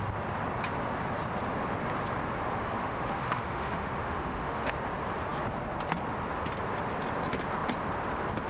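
Plastic door vapor barrier being pulled away from its butyl tape sealant, giving occasional light crackles and ticks over a steady background noise.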